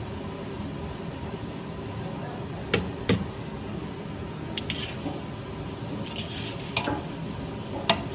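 Bread cubes deep-frying in hot oil in an iron kadai, a steady sizzle, with a metal slotted spoon striking the pan in four sharp clinks: two about three seconds in, one about seven seconds in and one near the end.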